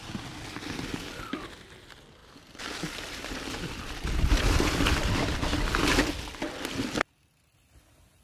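Mountain bike rolling fast over dry fallen leaves: a steady crackling rush of tyres through leaf litter mixed with wind and bike rattle, heavy at times, then cutting off suddenly near the end to near quiet.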